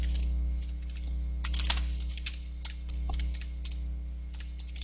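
Typing on a computer keyboard: irregular keystrokes in short runs, with pauses between them, over a steady low electrical hum.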